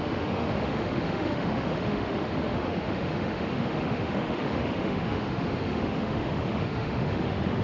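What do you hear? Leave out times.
Heavy surf breaking over shoreline rocks: a steady, loud rush of white water without let-up.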